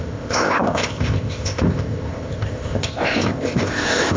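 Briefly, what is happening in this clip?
Cardboard rustling and scraping with scattered knocks as hands dig items out of a shipping box.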